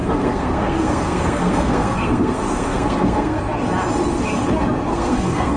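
Kumagawa Railway KT-500 diesel railcar running steadily along the line: its diesel engine and its wheels on the rails make a continuous loud noise.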